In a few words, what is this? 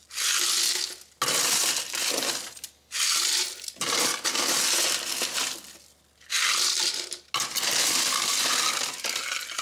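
ice cubes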